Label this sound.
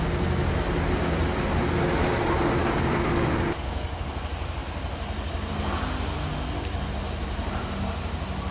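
packing tape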